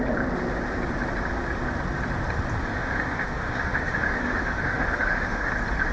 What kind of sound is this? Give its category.
Soundscapes > Nature